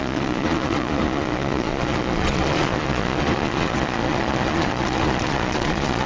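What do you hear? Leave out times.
Interior sound of a Scania L113CRL single-decker bus on the move: its rear-mounted 11-litre six-cylinder diesel engine running under way over a steady rush of road and tyre noise, the engine note stepping in pitch several times as the bus goes through its gears.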